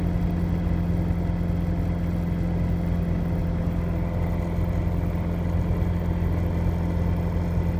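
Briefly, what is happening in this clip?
Rotax 914 turbocharged flat-four aircraft engine and propeller running steadily at about 2,500 rpm during a ground run, heard from the cockpit.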